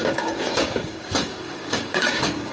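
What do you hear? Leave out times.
A long-handled metal spoon stirring and scraping beef in a metal cooking pot.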